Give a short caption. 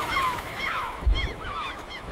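Background ambience of a flock of birds calling without pause, many short honking calls overlapping.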